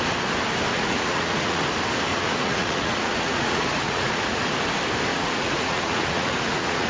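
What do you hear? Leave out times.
Mountain river rushing over boulders in white-water rapids, a steady loud roar of water.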